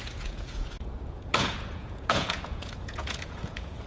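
Dead elm limb cracking and splintering as it breaks away from a live elm tree after being chopped with an axe, with two loud sharp cracks about a second and a half and two and a quarter seconds in.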